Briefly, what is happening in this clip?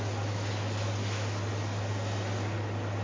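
Skewered eel fillet grilling over red-hot electric grill elements: a few sharp crackles and pops of sizzling over a steady low hum and hiss.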